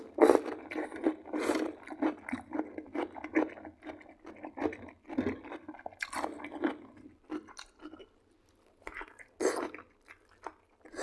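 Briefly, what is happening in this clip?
Close-miked chewing and crunching of crisp, overgrown cucumber and oven-roasted chicken drumsticks: irregular crunchy bites and wet mouth sounds with short pauses between them.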